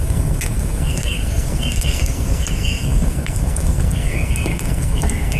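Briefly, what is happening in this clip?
Wood fire crackling with sharp, irregular pops over a low, steady rumble, while a small bird chirps in short calls now and then.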